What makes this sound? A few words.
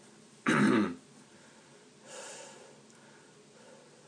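throat clearing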